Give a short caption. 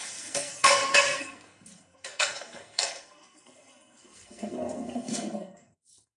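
Dishes and metal pots clattering at a kitchen sink with the tap running.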